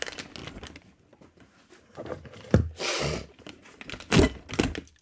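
Plastic wrapping crinkling and rustling as it is pulled off an aluminium pole, with a short tearing rip about three seconds in and a few light knocks.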